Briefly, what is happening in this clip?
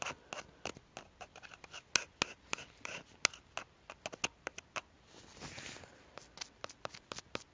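Small eyebrow scissors snipping close to the microphone.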